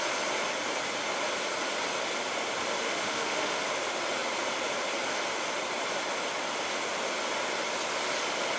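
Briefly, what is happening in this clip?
Steady rushing noise aboard the expedition ship MS Fram under way, water and ship machinery blending into an even hiss with a faint hum.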